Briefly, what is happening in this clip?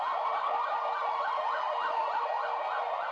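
Several ambulance sirens sounding at once as a column of ambulances drives past.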